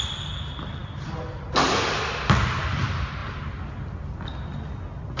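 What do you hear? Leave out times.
Basketball bouncing again and again on a hardwood gym floor, each bounce echoing in the large hall, with short high sneaker squeaks in between.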